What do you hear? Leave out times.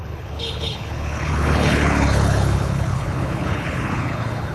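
A motor vehicle passing on the road.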